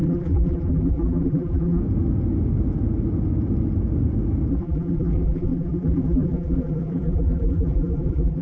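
Airbus A321neo cabin noise heard at a window seat during the landing rollout, with the ground spoilers up: a steady low rumble of the wheels on the runway and the engines, easing slightly. A faint steady hum comes in about six and a half seconds in.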